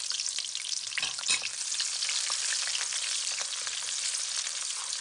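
Sliced onions frying in hot oil in a wok, a steady sizzle with crackles, stirred with a wooden spatula.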